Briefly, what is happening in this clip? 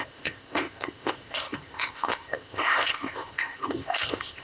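Close-miked chewing of crispy fried chicken feet: many sharp, irregular crunches and crackles of the fried skin and small bones between the teeth, with wet mouth sounds.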